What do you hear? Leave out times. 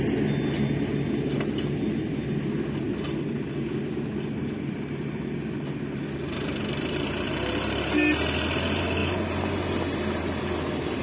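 Sonalika farm tractor's diesel engine running under load while it hauls a trailer of soil, with a steady rapid beat.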